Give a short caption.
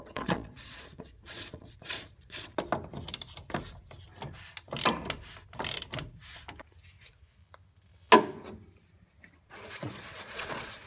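Hands fitting and tightening the plastic fuel filter cover on a Duramax L5P pickup: irregular clicks and knocks.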